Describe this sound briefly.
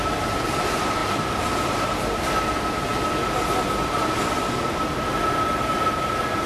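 Heinrichsglück H50 welding positioner's electric drive running as its table slowly turns: a steady high whine over continuous mechanical noise.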